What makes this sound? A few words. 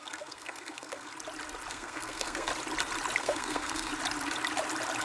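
water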